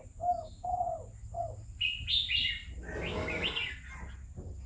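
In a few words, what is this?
bulbul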